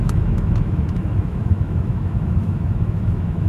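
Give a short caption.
A car driving on a multi-lane road, heard from inside the cabin: a steady low rumble of engine and tyres.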